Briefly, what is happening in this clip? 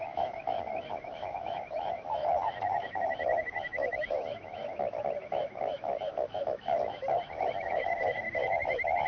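A chorus of frogs croaking in a dense, fast-pulsing mass.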